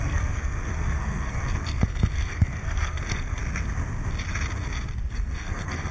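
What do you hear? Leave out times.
Rushing airflow of a paraglider in flight buffeting the camera microphone: a steady low rumble of wind noise, with a few brief clicks.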